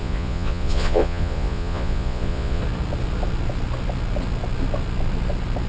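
Steady low electrical hum in the recording, with a sharp click about half a second in. From about halfway, faint regular scratching, about three or four strokes a second, of a cotton bud scrubbing inside a small plastic model-locomotive motor case.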